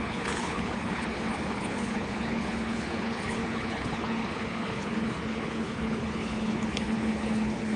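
A steady low hum of a motor or engine running, over even, rushing background noise.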